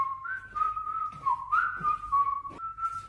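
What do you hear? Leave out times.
A whistled tune.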